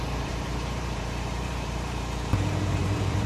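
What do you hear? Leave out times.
Zero-turn riding mower engine running steadily while mowing grass.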